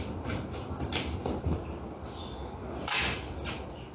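Brown packing tape being pulled off its roll and stuck onto a cardboard box: a sharp snap at the start, a few small crackles, and a loud short rip about three seconds in.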